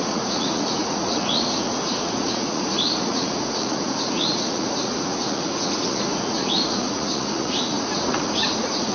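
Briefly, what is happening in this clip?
Backyard woodland ambience.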